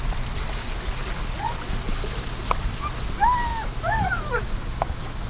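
A dog whining: a few short whimpers that rise and fall in pitch, about three and a half seconds in, over a steady hiss.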